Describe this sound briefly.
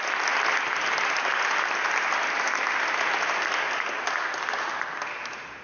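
Audience applauding.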